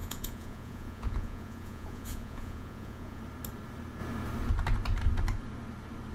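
Computer keyboard typing: a few scattered keystrokes, then a quick run of keystrokes about four and a half seconds in.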